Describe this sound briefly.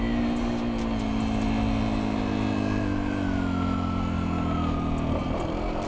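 Yamaha XT250 dual-sport motorcycle's single-cylinder four-stroke engine under way on a rough trail.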